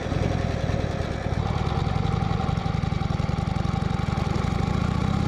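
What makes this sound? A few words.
motorcycle engine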